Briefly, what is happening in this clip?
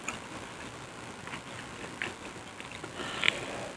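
Close-up mouth sounds of a person biting and chewing crispy fried tempe mendoan: irregular crunches and wet chewing.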